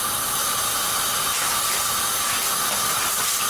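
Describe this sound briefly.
Hot oil sizzling steadily as balls of mikate (puff-puff) dough deep-fry in a wok.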